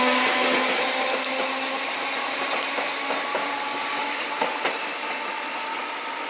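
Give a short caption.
A Merseyrail electric multiple unit pulling out and moving away.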